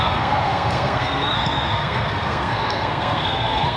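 Steady din of a large hall during indoor volleyball play: many distant voices blending together, with balls being hit and bounced on the courts.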